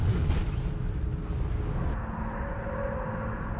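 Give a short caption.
Outdoor ambience.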